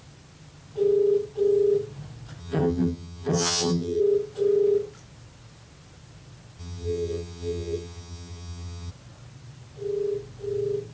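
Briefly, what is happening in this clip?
Mobile phone ringback tone on speaker.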